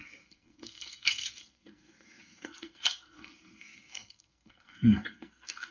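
A person eating air-fried barbecue ribs by hand: quiet chewing and biting with a few sharp, crunchy clicks from the crispy sauced meat, and a short low voice sound about four and a half seconds in.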